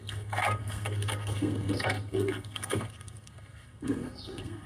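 A mongoose chewing a raw fish, with sharp crunching cracks about half a second in, then near two and three seconds. Low cooing calls sound twice, in the middle and near the end, with a brief falling high chirp.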